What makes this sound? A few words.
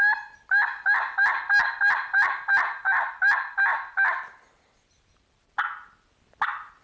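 turkey call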